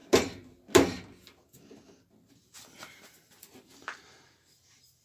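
Two sharp metallic knocks a little over half a second apart, about half a second in, as a bent sheet-metal patch is handled against the car door's lower edge. Lighter taps and rustling follow, with one more small knock near the end.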